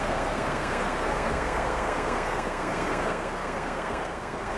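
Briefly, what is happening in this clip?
Small mountain stream rushing and splashing over rocks and gravel, a steady noise of running water.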